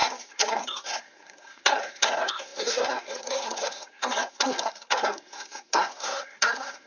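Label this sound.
hammer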